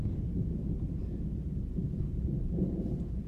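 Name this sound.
thunder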